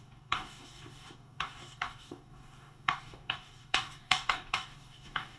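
Chalk writing on a chalkboard: a series of short, irregularly spaced strokes as a line of words is written out, over a low steady hum.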